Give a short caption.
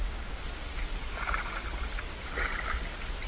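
Canoe being paddled through still, duckweed-covered swamp water: soft, irregular paddle strokes and water sounds over a steady low rumble.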